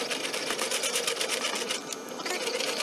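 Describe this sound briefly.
Stepper motor of a syringe-pump extruder turning its lead screw to back the plunger shuttle up, running in a fast, even buzz of steps with two brief pauses.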